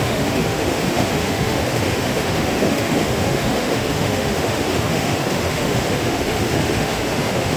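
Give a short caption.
Shallow rocky stream running over stones, a steady rush of water.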